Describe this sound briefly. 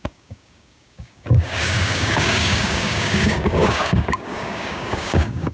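Handling noise from plastic snake tubs in a rack: a few light taps and knocks.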